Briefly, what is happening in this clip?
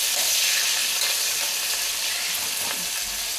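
Sliced onions sizzling in hot oil and ghee in an open pressure cooker as they fry towards golden brown, stirred with a steel ladle that scrapes and taps against the pot a few times.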